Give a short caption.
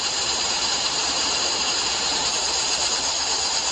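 Abrasive blast nozzle hissing steadily as steel plate is sandblasted.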